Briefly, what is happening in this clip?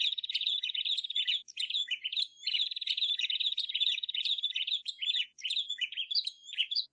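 Noisy, excited chattering of small birds, prenjak (prinias), the agitated 'ribut' calls used as a lure to stir up other prenjak.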